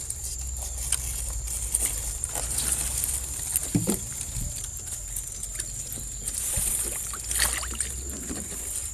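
Muddy river water sloshing and swirling as a person wades in it and moves a submerged wire-mesh fish trap, with scattered light knocks.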